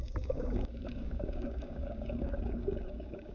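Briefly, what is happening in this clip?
Underwater water noise as a diver swims: a low, uneven rumble and gurgle of water moving past, with scattered sharp clicks and knocks.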